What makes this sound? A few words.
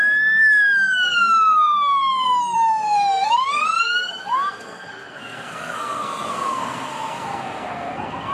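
siren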